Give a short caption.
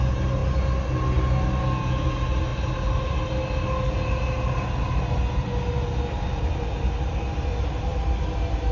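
Dubai Metro Red Line train running along its elevated track, heard from inside the carriage: a steady rumble with a few held humming tones over it.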